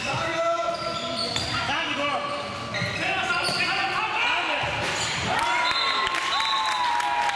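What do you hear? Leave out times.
Handball match play in a large echoing sports hall: a handball bouncing on the court floor with sharp knocks, athletic shoes squeaking on the floor, and players' voices.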